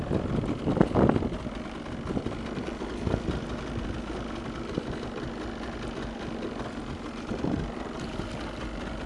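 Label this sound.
wind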